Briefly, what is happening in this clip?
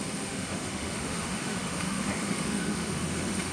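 Steady rumble and thin high whine of a parked Boeing 737-700 on the apron, its auxiliary power running.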